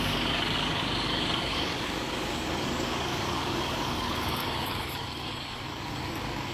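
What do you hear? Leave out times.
A bus running.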